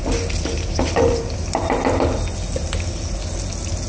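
Hot oil sizzling in a pan as a tempering of dried red chillies, curry leaves, mustard seeds and lentils fries, stirred with a wooden spatula. A quick run of sharp clicks comes a little after halfway.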